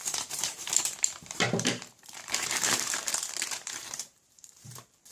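Plastic postal mailer bag crinkling and rustling in irregular bursts as it is cut with scissors and pulled open by hand.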